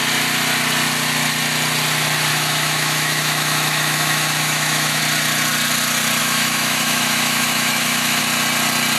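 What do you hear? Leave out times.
Briggs & Stratton 11 hp OHV engine of a portable generator running steadily on propane through a tri-fuel conversion kit.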